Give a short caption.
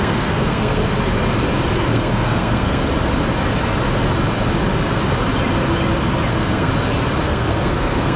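Steady rumble of vehicles and trains at a busy railway station.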